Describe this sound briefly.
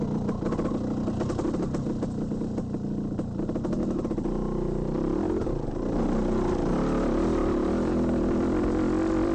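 Dirt bike engine coming to life abruptly and running as the bike is ridden over a rough trail, revs rising and falling with the throttle.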